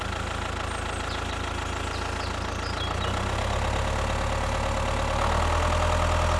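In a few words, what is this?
tractor engine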